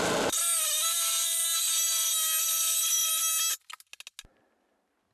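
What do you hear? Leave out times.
Cordless reciprocating saw with a metal-cutting blade cutting through a metal closet rod.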